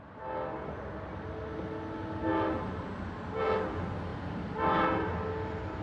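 Horn of the Amtrak Silver Star's locomotive sounding a multi-note chord, held and swelling louder four times in even pulses, over a low rumble from the train.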